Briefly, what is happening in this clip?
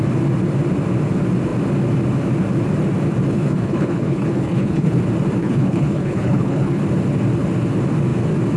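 Boeing 747-400 airliner's cabin noise in flight, heard from a window seat over the wing: an even, deep rush of airflow and turbofan engine drone that holds steady throughout.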